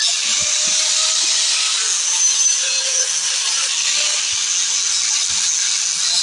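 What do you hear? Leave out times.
Angle grinder with an abrasive disc grinding old red paint and rust off a bench vise casting: a steady, high, hissing grind, broken by a few dull knocks as the work is moved.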